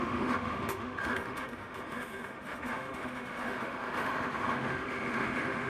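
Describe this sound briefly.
Bench drill press running steadily, its bit boring a hole through the metal guide of a sewing-machine binder attachment.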